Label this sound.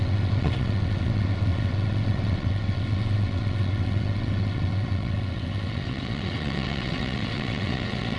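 diesel train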